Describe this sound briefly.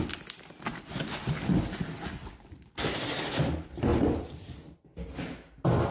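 Cardboard boxes being handled and opened, with irregular rustling and scraping and dull knocks.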